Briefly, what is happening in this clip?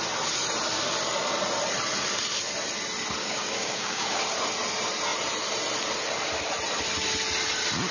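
Small 1-gallon, 1-horsepower shop vac with a bypass motor running steadily and loudly. Air rushes through the crevice tool as it is swept over a counter.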